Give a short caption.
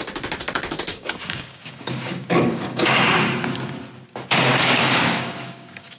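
Socket ratchet clicking in quick runs as the mounting bolts of a Jaguar E-Type's rear coil-spring-and-damper units are undone, with sharp metallic clunks of tools and parts on a steel workbench.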